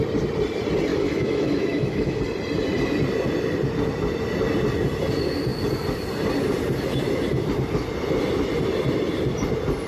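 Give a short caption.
Indian Railways passenger coaches rolling past close by at speed: a loud, steady rumble of steel wheels on rail, with a faint thin squeal from the wheels above it.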